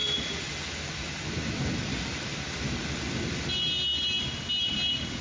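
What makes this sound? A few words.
rain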